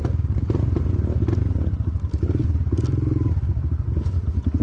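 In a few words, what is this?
motorcycle engine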